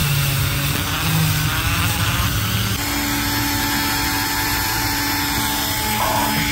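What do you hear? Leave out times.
Small handheld rotary tool running at high speed with a thin, steady whine. Its pitch sags and wavers as a brush wheel, and later a felt polishing bob, is pressed against small rusty metal parts of a coil tattoo machine.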